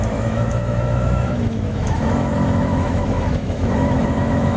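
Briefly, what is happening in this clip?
Auto rickshaw engine running as it drives through traffic, heard from inside the passenger cabin, its steady rumble rising and falling a little with the throttle.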